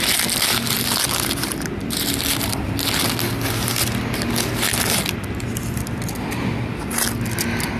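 Red paper wrapper of a pack of Black Cat firecrackers crinkling and tearing as it is pulled open, in several crackly bursts over the first half, then a single sharp click about six and a half seconds in.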